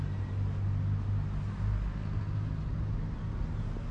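Road traffic: a motor vehicle's engine drones steadily and low close by, over the general rush of the street.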